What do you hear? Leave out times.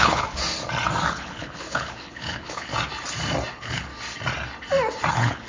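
Pugs growling and grunting in short, irregular sounds on and off, with some panting.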